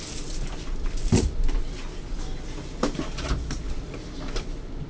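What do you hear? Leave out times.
Scattered knocks and clunks of objects being handled.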